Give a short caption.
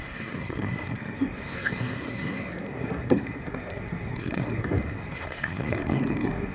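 Shimano Saragosa spinning reel being cranked in stretches against a hooked cobia, with small mechanical clicks and water slapping at the boat's hull.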